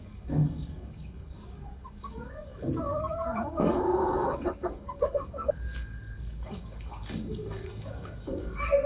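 Domestic chickens clucking, in short scattered calls that grow louder about two and a half seconds in and again near the end.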